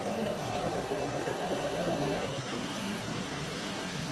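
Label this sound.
ambient roar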